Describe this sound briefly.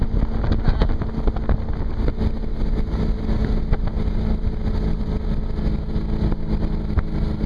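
RPM 26' Red Line powerboat running steadily at speed, its engine note holding a constant pitch over a loud rush of wind and water.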